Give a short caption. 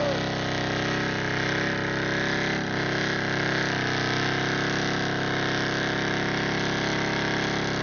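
Off-road wrecker rig's engine held at steady high revs under heavy load as it strains on a dead pull, wheels spinning in deep sand. The note stays steady and unbroken throughout.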